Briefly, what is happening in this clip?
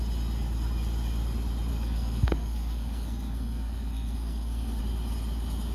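Fishing boat's engine running steadily as the boat motors past, a low even drone throughout.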